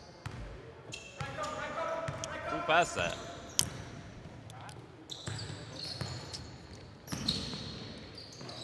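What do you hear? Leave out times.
Basketball game sounds in a large gym: a basketball bouncing on the hardwood court in irregular dribbles, with short high sneaker squeaks and players' voices calling out, all with hall echo.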